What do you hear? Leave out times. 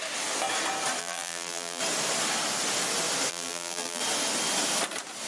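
Dolphin DS-series slide conveyor dishwasher running: a steady hiss of spraying water, with dishes clattering and knocking now and then.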